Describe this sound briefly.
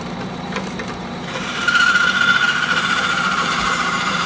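Floor bandsaw with a freshly changed blade ripping a rough-sawn black locust board. The motor hums steadily while the cutting noise rises and falls as the board is fed.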